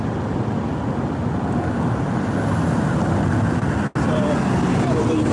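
Steady road-traffic noise from a city street, with faint voices in the second half. The sound drops out for an instant about three and a half seconds in and again just before the end.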